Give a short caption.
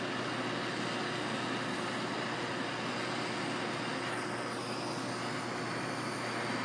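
Propane torch flame burning with a steady hiss while it heats a copper pipe fitting for soldering.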